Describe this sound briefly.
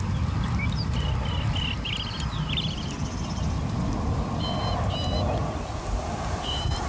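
Northern mockingbird singing, running through a series of different phrases and repeating each several times before switching, over a steady low rumble.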